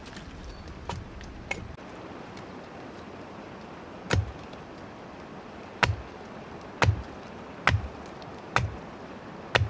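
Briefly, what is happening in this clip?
Hatchet chopping a stick of wood, each blow a sharp knock.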